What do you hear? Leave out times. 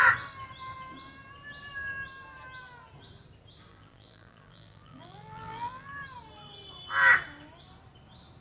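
Kitten meowing: three long, drawn-out meows that rise and fall.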